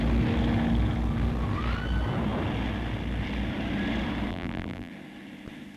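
Low, steady drone of propeller aircraft engines over a rumbling roar, on an old optical film soundtrack. It drops away sharply about four and a half seconds in.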